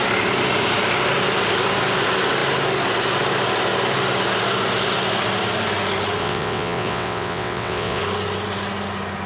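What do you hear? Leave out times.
Cat 637 twin-engine scraper's diesel engines working hard under load while loading in the cut, a loud, steady, deep engine note.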